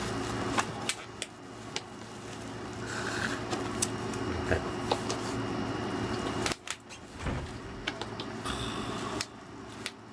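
Hands handling and opening a cardboard gimbal box: scattered taps, clicks and scrapes over a steady hum.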